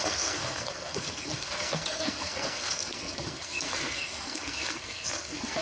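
Water splashing and sloshing as netted carp thrash at the surface beside a wooden fishing boat, with a few sharp knocks about one and two seconds in.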